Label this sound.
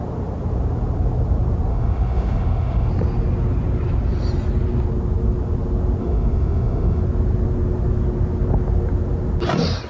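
wind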